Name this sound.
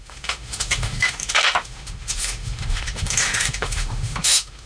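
impact driver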